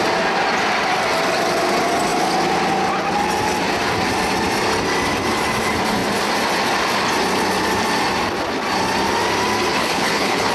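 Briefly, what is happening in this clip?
Go-kart engine heard from onboard, running hard.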